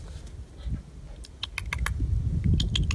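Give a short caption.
A young German Shepherd puppy panting and snuffling close to the microphone.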